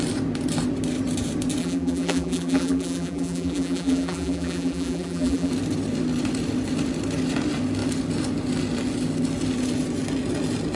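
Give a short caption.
Stick (arc) welding: the arc crackling and sizzling steadily, dotted with frequent sharp pops, over a low steady hum.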